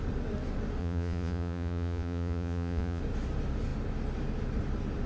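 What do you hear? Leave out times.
Solaris Urbino 12 IV city bus running, a steady low engine and drivetrain drone.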